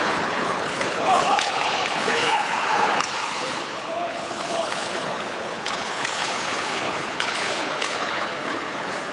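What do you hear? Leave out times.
Ice hockey play on a rink: repeated sharp knocks of sticks, puck and boards at irregular intervals over the scrape and hiss of skates, with players' and spectators' shouts now and then.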